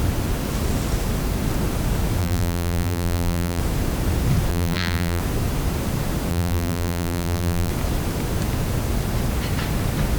Unusual calm day in the forrest near WCS research station, almost no wind.
"Karukinka is a private park, austral and remote, located on a peninsula of Tierra del Fuego, at the southern tip of Chile. Is difficult to access, but its almost infinite 300,000 hectares are open to those who wish to venture between their ancient lenga beech forests, its always snowy mountains and lush wetlands with native flora and fauna."